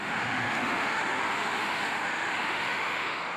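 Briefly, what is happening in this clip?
Interstate traffic passing below.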